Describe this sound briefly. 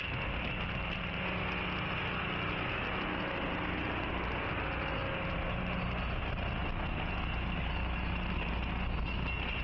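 Passenger cars of a steam-hauled excursion train rolling past at close range: a loud, steady rumble of steel wheels on rail.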